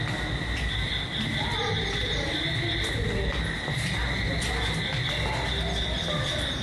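Insects droning in a steady, unbroken high tone, with low rumble underneath.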